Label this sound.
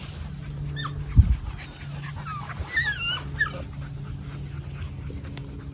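puppy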